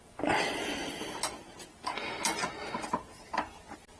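Hand work on small metal parts: about four sharp clicks, the loudest about two and a half seconds in, and two stretches of scraping and rustling lasting about a second each, starting about half a second and about two seconds in.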